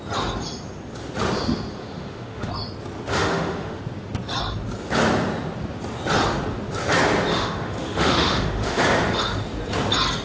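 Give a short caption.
Squash rally.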